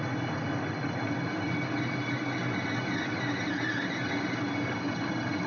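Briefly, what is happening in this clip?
Metal lathe taking a heavy roughing cut on a cast stub-axle flange, hogging off the flange: steady cutting and turning noise with a few held high tones.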